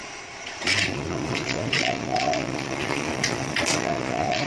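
A dove cooing in the background, short soft phrases repeating every second or two. Under it runs a low steady hum that starts about a second in, with a few light clicks.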